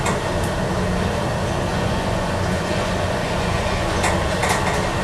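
Deve-Schindler traction elevator car travelling upward with a steady low rumble. A few faint clicks come from the car or shaft along the way.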